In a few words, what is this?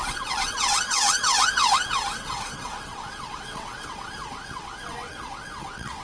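police siren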